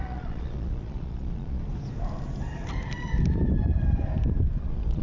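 A rooster crowing in the background. A burst of low rumbling on the microphone comes about three and a half seconds in.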